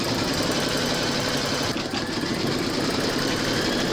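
Embroidery machine stitching a tack-down round through fabric and water-soluble stabilizer held in the hoop. It makes a rapid, steady needle rhythm.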